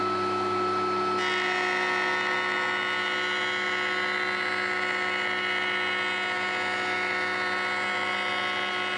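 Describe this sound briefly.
Router in a router table running at speed, its bit cutting a wooden leg blank fed along the fence.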